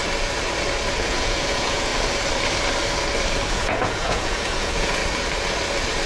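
Ground beef browning in a skillet, sizzling steadily, with one sharp click about four seconds in.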